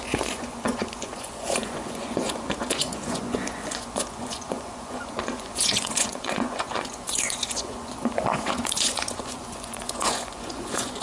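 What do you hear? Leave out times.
Close-miked eating of soft sponge snack cakes: biting and chewing, with many irregular sharp mouth clicks.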